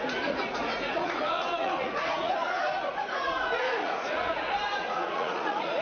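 Ringside crowd chattering and shouting, many voices at once, with a few sharp knocks scattered through it.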